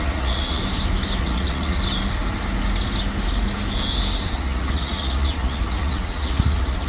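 Swallows twittering in repeated short chirping phrases over a low, steady rumble.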